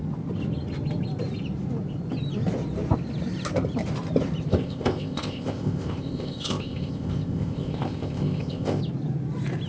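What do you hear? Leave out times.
Chickens clucking softly, with many short scattered calls and a few louder ones, over a steady low hum.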